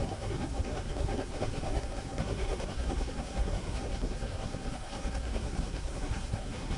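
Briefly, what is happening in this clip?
Pencil shading on paper: quick back-and-forth scratching strokes as the bulldog's nose is filled in dark, over a low steady hum.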